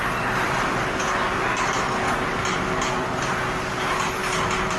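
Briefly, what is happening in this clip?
Steady mechanical hum and hiss of an automatic fabric spreading machine running on the factory floor.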